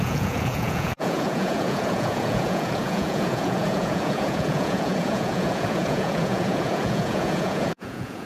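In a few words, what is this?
river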